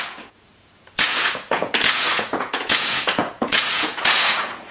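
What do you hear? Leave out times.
WE SMG 8 (MP7-style) gas blowback airsoft submachine gun firing: sharp cracks with a short fading tail, mostly single shots at irregular intervals.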